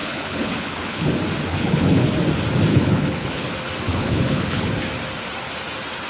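Rolling thunder over steady rain. A low rumble builds about a second in, peaks, swells again a little later, and dies away near the end, while the rain's hiss carries on underneath.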